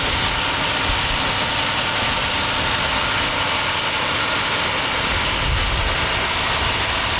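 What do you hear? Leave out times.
Fire engine's diesel engine running steadily at a constant, loud pitch.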